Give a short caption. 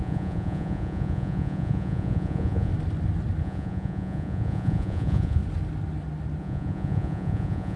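Engine and road noise heard from inside a vehicle cruising at highway speed: a steady low drone.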